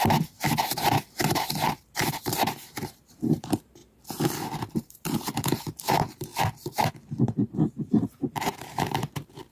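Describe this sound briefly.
Small plastic spoon scraping and stirring through granular citric acid crystals in a small cup. The crunching, scraping strokes come in irregular runs with short pauses between them.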